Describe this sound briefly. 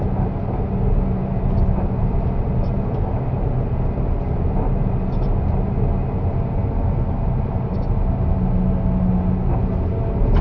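Viseon LDD 14 double-decker coach's diesel engine idling steadily at a standstill, a low, even hum.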